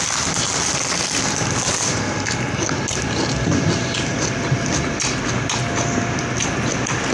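A person eating with their hands: a rustle of fresh vegetable leaves being picked up, then a string of short sharp clicks and smacks of chewing.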